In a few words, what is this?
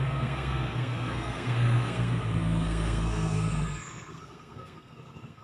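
motor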